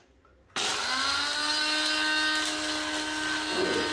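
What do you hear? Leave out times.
Small electric blender grinding dried eggshells.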